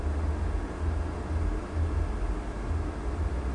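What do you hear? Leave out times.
Steady low rumble of background noise picked up by the microphone, with no speech.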